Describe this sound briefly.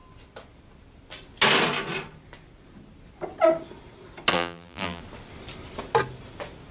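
Handsaw cutting half-inch plywood held in a bench vise.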